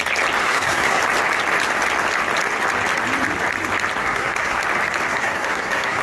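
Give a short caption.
Audience applauding.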